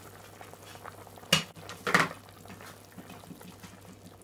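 A pot of beef and tripe with whole onions boiling steadily in water. There are two sharp clinks against the stainless steel pot, about half a second apart, around one and a half and two seconds in.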